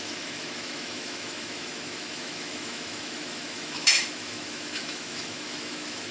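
Pasta and vegetables sizzling steadily in a frying pan as vinegar is added, with one short sharp clatter of the spatula against the pan about four seconds in.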